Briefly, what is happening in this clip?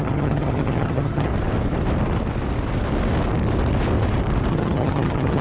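Wind buffeting the microphone on a moving motorcycle, a steady loud rush with road and engine noise underneath.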